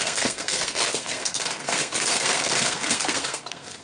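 Close-up crunching and crackling of a frozen watermelon ice bar being bitten at its green end and chewed, a dense run of fine crackles that thins out toward the end.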